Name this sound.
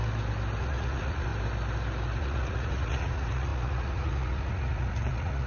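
bulldozer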